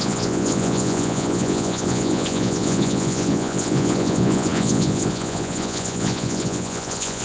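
Steady rain with a low rumble of thunder, swelling towards the middle and easing off near the end.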